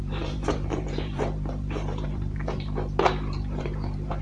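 Close-up eating sounds of a man chewing chicken curry and rice by hand: irregular wet chewing clicks and lip smacks, loudest a little after three seconds in, over a steady low hum.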